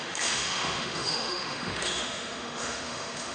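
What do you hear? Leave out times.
Badminton rackets striking a shuttlecock.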